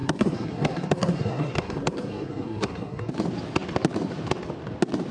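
Fireworks display: aerial shells bursting in the sky with sharp bangs, about two a second at uneven intervals, over a continuous low rumble of further explosions.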